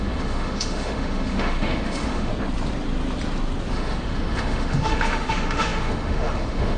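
Outdoor background of distant voices and a steady hum, with a car horn sounding for a little over a second just past the middle.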